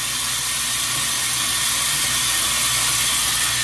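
A water tap running steadily into a sink, an even hiss.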